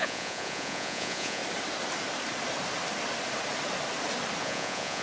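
Steady rush of flowing river water over shallows; the current here is strong.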